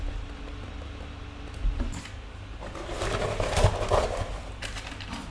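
Paper-and-plastic rustling and crinkling as a rolled diamond-painting canvas, with its glossy protective film, is unrolled and smoothed flat by hand. The handling grows busier about halfway through.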